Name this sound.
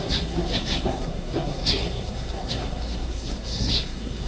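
bird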